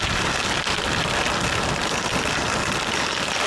bij Bea
fietsend door het Haagse Bos